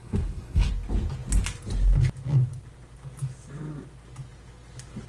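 Steel tweezers clicking and tapping on a Seiko 6139 chronograph movement as small parts are put back in place, with a few dull handling knocks in the first two seconds or so and lighter scattered clicks after.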